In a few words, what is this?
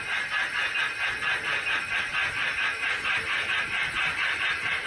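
model train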